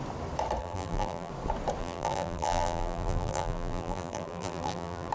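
Screwdriver driving a screw to fasten a stand foot onto a flat-screen TV: irregular small clicks and scrapes, a few each second.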